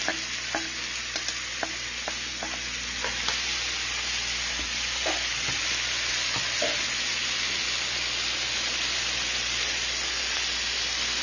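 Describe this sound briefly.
Shrimp sizzling steadily in hot oil in a frying pan.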